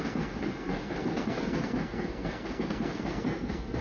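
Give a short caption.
New York City subway R62A train pulling into the station: wheels clatter over the rail joints as the cars run past along the platform.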